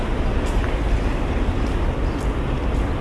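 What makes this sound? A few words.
footsteps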